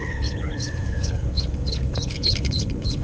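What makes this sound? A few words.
duckling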